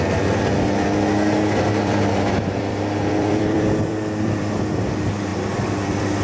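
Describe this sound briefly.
Motor scooter's engine running under way, its pitch rising and falling with the throttle, with wind noise on the microphone throughout; in the last part the engine fades under the wind.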